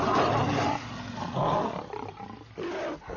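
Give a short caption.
Lion growling in several loud, irregular bouts.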